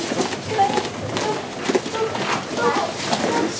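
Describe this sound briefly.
Indistinct chatter of children and adults, with no clear words, in a busy gym room.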